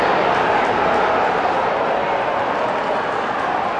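Football stadium crowd, a steady murmur of many voices.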